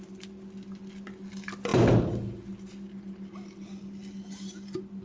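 Plastic refrigerator water filter cartridge being worked out of its cut-open plastic housing: faint clicks, then one loud scraping knock about one and a half seconds in, over a steady low hum.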